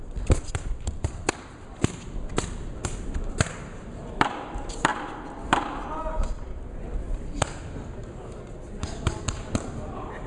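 Irregular sharp smacks and thuds of boxing punches landing, a dozen or so spread unevenly, over a steady murmur of arena voices.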